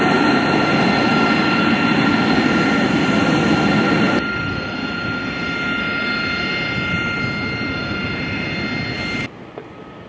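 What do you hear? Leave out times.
A-10 Thunderbolt II jets' General Electric TF34 turbofan engines running on the ground, a loud rushing hiss with a steady high-pitched whine.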